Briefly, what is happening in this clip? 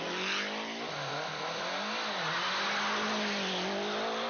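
Turbocharged four-cylinder engines of Group A Lancia Delta rally cars at full effort, the revs rising and falling over and over through gear changes. Several clips are cut together, so the engine note changes abruptly a few times.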